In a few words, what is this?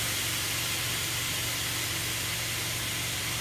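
hiss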